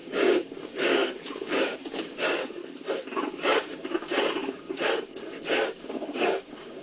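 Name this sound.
cheetah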